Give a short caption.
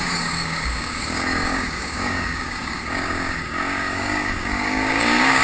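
Motocross bike's engine, heard from on board, revving up in repeated rising sweeps as it accelerates down the straights and dropping back between them, with a steady rush of wind noise.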